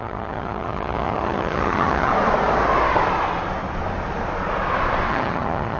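Passing road traffic: the tyre hiss of cars going by on wet pavement, swelling loudest in the middle and again near the end, over a faint steady low hum.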